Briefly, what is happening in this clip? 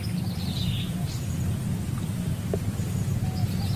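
Forest ambience.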